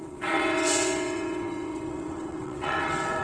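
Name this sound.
church bell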